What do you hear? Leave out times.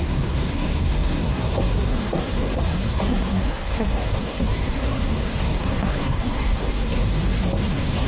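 Bread halwa, bread soaked in sugar syrup, sizzling in a frying pan while it is stirred with a wooden spatula. A steady hiss runs under irregular light clicks of the spatula against the pan.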